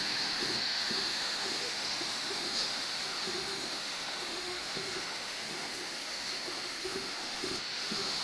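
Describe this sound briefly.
Fountain water jets spraying and splashing.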